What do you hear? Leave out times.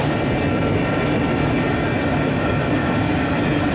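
Union Pacific double-stack intermodal well cars rolling past: a steady rumble of steel wheels on rail, with a steady high ringing over it and a couple of short clanks.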